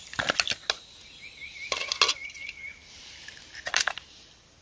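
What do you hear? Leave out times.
Metal spoon clinking and scraping against a metal cooking pot, with cooked mussel shells clattering onto a plate as they are served. The sound comes as irregular clicks and knocks.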